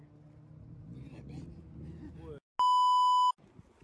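A loud, steady bleep tone just under a second long, about three seconds in, with the sound cut to silence just before and after it: a bleep edited in over the talk. Before it, voices over a low street background.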